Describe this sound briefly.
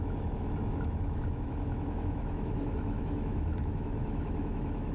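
Hino Liesse II minibus (SDG-XZB50M, 5-speed automatic) diesel engine running steadily.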